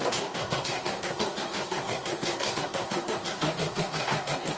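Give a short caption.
CNY E900 computerised embroidery machine stitching out a design: a rapid, steady needle chatter as the hoop is moved along, with a few sharper clicks standing out.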